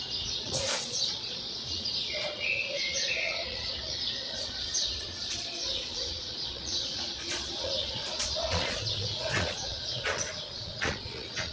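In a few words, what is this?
bird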